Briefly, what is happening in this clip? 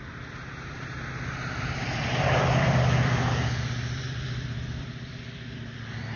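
A car passes close by on a wet road.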